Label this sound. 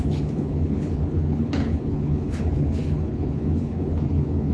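straw blowing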